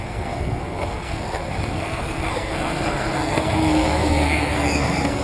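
Motor whine of 1/8-scale electric RC off-road buggies running on the track, a tone that comes in about two and a half seconds in, swells and fades near the end, over wind noise on the microphone.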